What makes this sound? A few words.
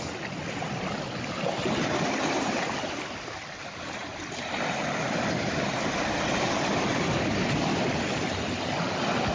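sea waves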